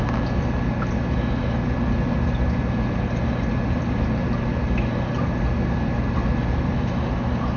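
Biocube 29 nano reef aquarium running: a steady low pump hum with water trickling through the tank.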